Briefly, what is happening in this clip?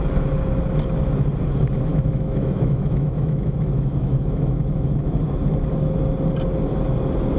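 Steady low rumble of a car's engine at idle, heard from inside the cabin as the car creeps forward, with a thin steady hum running through it.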